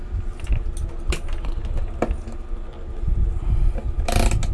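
Motorcycle with a really loud muffler running outside, heard as a steady low rumble, with a few light clicks and a short burst of noise near the end.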